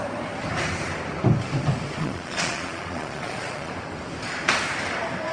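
Ice hockey play close by: a steady scraping wash of skates on the ice. Sharp clacks of sticks and puck come about 2.5 and 4.5 seconds in, with a few duller thumps around 1.5 seconds in.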